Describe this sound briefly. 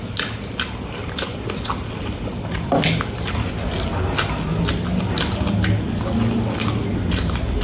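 Close eating sounds of a person chewing and biting through a meal of rice with Bengali fish and vegetable dishes: wet mouth noises and many short sharp clicks.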